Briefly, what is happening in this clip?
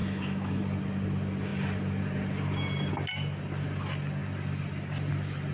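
Sharp metallic clinks of steel pipe pieces and a line-up clamp being handled and adjusted.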